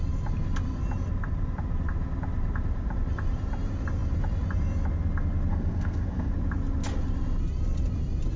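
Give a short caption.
Scania R520's V8 diesel engine running under way, heard inside the truck cab as a steady low rumble.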